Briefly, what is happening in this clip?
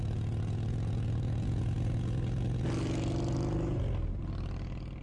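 A motorcycle engine running hard under a logo intro.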